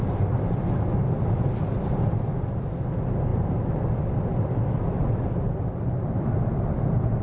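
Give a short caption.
Boeing 777 cabin noise in flight.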